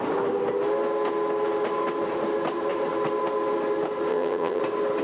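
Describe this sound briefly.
Steam whistle of a 2-8-2 steam locomotive blowing long blasts in three groups, each a chord of several notes sounding together, over the steady rumble and clatter of the coach's wheels on the rails.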